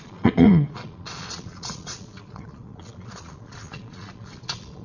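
Crawfish being eaten close to the microphone: shells cracking and chewing, a run of small clicks and crunches. About half a second in, a short hum of the voice that falls in pitch.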